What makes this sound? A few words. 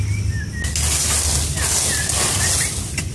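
leaves rustling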